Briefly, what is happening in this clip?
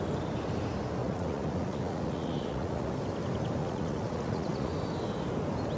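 Steady rushing wind noise on the microphone.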